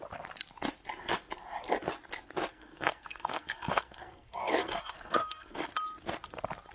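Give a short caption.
Close-miked eating sounds: chewing and biting, wet mouth noises, and chopsticks clicking against a ceramic bowl held to the mouth.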